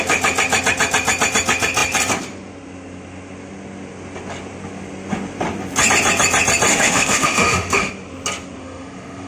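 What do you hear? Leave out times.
Hydraulic breaker on an XCMG XE215C excavator hammering rock in two bursts of rapid, even blows.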